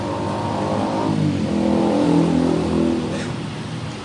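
A motor vehicle's engine passing by on the street, accelerating. Its note dips about one and a half seconds in, then builds to its loudest just past the middle before fading.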